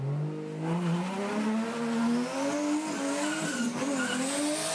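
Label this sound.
car burnout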